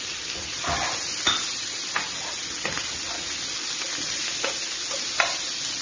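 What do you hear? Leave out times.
Chunks of onion, capsicum and tomato sizzling in oil in a frying pan, with a steady hiss.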